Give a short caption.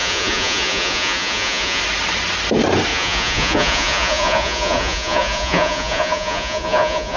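Sliced mushrooms and diced onions sizzling in butter in a nonstick skillet while being stirred and tossed with a silicone spatula.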